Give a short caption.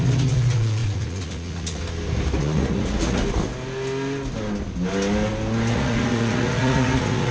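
Racing car engine revving hard, its pitch climbing and dropping again several times as the throttle is worked.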